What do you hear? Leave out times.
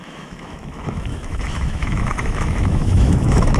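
Downhill mountain bike descending a rough dirt trail at speed: the tyres rumble, wind buffets the microphone, and the bike rattles and knocks over roots and bumps.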